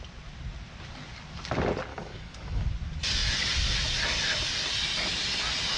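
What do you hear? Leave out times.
Aerosol brake cleaner spraying onto a new brake rotor in three long hissing blasts, washing the grease off the rotor before it is fitted.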